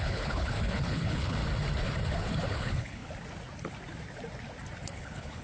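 Steady rush of a flowing stream, heaviest in the low end, which cuts off abruptly about two and a half seconds in to a much quieter outdoor background with a couple of faint clicks.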